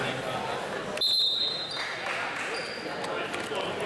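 Crowd chatter echoing in a school gym, with a short, shrill referee's whistle blast a little over a second in.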